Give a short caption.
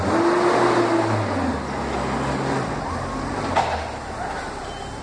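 Propane-fuelled Yale forklift's engine running as the truck drives and manoeuvres.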